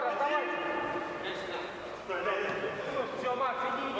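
Men's voices calling out across an indoor five-a-side football pitch during play, with a short lull about halfway through.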